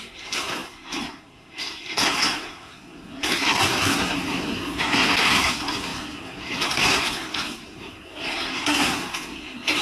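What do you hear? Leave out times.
JCB 3DX backhoe loader's diesel engine running under load as its rear bucket pushes into a collapsed concrete slab, with repeated sharp cracks and knocks of breaking concrete and rebar.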